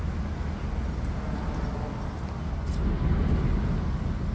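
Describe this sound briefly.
Outdoor street ambience: a steady low engine hum of traffic and running motors.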